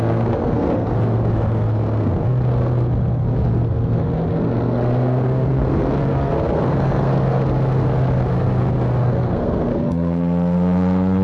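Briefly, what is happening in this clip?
Motorcycle engine running at road speed under heavy wind noise on the bike-mounted microphone.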